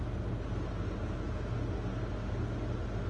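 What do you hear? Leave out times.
Laboratory deep freezer's refrigeration unit running: a steady low hum with an even hiss.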